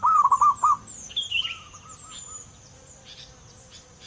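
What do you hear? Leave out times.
Zebra dove cooing.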